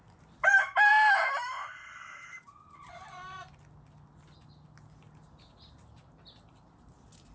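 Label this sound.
rooster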